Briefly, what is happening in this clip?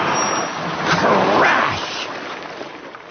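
Rock and dirt ballast pouring out of a tipped side-dump railway car: a few knocks.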